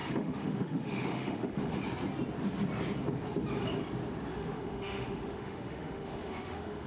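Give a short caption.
SMRT C151 metro train running, heard from inside the carriage by the doors: a steady rolling rumble of wheels on rail.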